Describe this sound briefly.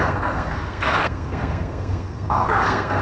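Table tennis rally.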